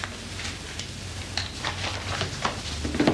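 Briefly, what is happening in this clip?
Scattered light clicks and rustles of papers and objects being handled on a desk, over an old film soundtrack's steady low hum and crackle.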